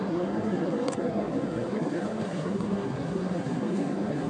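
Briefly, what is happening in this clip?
Steady hum and murmur of an indoor room.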